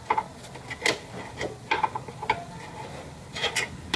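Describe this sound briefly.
A long screwdriver working screws inside a laser printer's casing.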